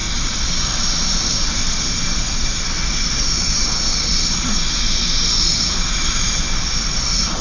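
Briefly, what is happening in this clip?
Slow-speed dental handpiece with a prophy cup running with a steady high hiss, polishing plaque off the lower front teeth with Consepsis Scrub paste.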